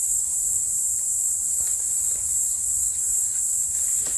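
Steady high-pitched insect chorus from the forest, like a field of crickets, with a few faint clicks.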